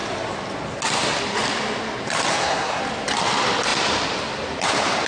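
Badminton rackets hitting the shuttlecock during a rally: a string of sharp cracks about a second apart, each echoing in the large sports hall.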